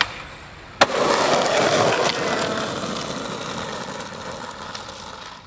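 A skateboard rolling over a rough, gritty surface. There is a light click, then a sharp board clack about half a second in, after which the rolling noise of the wheels slowly fades away.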